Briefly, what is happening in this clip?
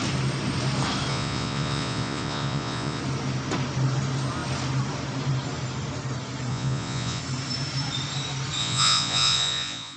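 A passenger train running, heard from inside an open-windowed coach: a steady rumble of wheels on rail with occasional sharp clicks.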